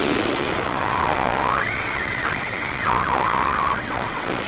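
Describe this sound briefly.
BMW G650GS single-cylinder motorcycle engine under way, its pitch rising and falling as it revs through the gears, over steady wind rush on the microphone.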